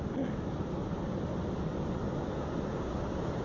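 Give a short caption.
Heavy storm surf breaking and washing up over a rocky shore: a steady, even rushing noise.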